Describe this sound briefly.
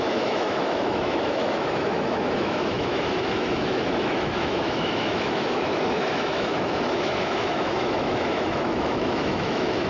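Container wagons of a freight train rolling past close by: a steady, loud rumble of steel wheels on the rails that keeps up without a break.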